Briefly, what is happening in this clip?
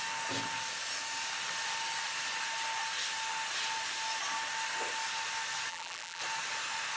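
A small electric motor running steadily with a constant whine and hiss, with a few light clicks over it.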